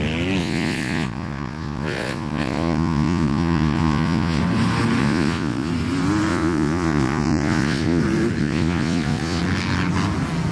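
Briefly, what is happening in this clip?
Dirt bike engines being ridden hard around a motocross track, several bikes at once, their pitch climbing and dropping over and over with throttle and gear changes.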